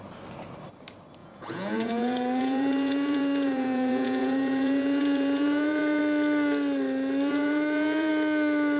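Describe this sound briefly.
A few plastic knocks as a small electric blade grinder is handled.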